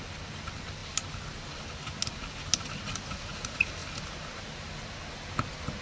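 Glass stirring rod clicking against the inside of a small glass beaker while a powder mixture is stirred: about eight sharp, irregular ticks, one with a brief glassy ring.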